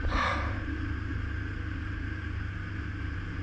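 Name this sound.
sigh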